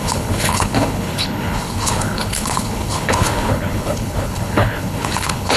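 A handful of faint, short crunches and snaps of fresh flower stems and foliage being trimmed with a florist's knife and pushed into a vase, against near silence.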